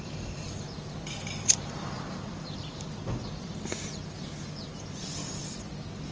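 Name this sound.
bird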